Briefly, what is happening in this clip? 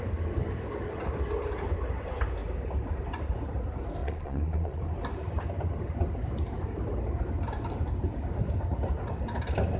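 Running noise of a JR West 201 series electric commuter train heard inside the driver's cab: a steady low rumble of wheels on rail, with scattered short clicks.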